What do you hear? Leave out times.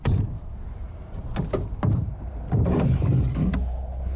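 Water sloshing and trickling around a plastic kayak hull as it pushes into a shallow, leafy bank.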